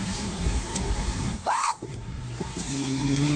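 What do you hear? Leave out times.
Vehicle engines revving hard in a race, the pitch climbing and falling again and again.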